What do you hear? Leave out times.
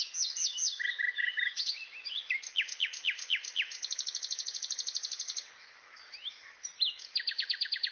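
Songbird singing in a series of loud phrases: fast trills of rapidly repeated notes and clear whistles.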